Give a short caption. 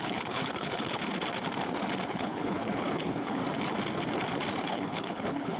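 A vehicle driving on a gravel road.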